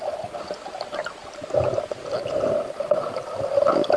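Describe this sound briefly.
Muffled underwater noise through an action camera's waterproof housing as a diver swims: gurgling and scattered knocks.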